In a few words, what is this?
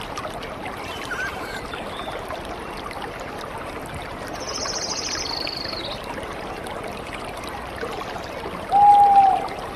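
stream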